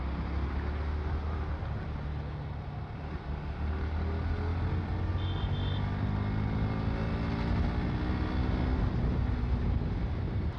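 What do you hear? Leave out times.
Bajaj Pulsar NS125's single-cylinder engine running under the rider.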